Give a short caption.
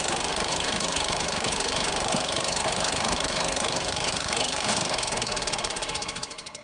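Film projector running with a fast, steady clatter under a countdown leader.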